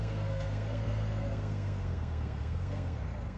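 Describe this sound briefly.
New Holland 3630 tractor's three-cylinder diesel engine running under load as it pulls a cultivator through wet mud. Its note dips and rises several times as it works.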